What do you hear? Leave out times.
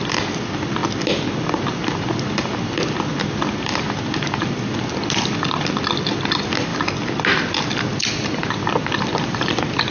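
Close-miked chewing and wet mouth clicks, irregular, from someone eating a plate of fried croaker fish, potatoes and red cabbage.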